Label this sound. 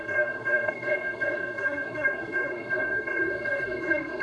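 crossing bell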